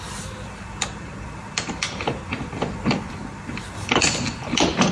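Light metallic clicks and taps of hands fitting sleeve nuts onto the gearbox mount bolts, sparse at first, then coming quickly and irregularly from about four seconds in.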